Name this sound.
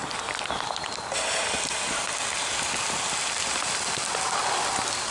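frying pan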